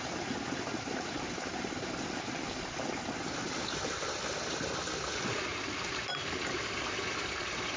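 Running water of a stream, a steady trickling rush. A single sharp click sounds about two-thirds of the way through.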